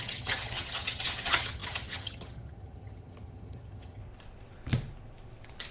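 A 2014 Contenders football card pack's wrapper being torn open and crinkled by hand, busiest in the first two seconds. A single soft knock comes about five seconds in.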